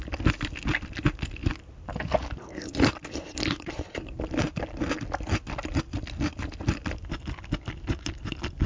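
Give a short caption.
Close-miked chewing of raw oyster: a dense run of wet, squishy mouth clicks and smacks.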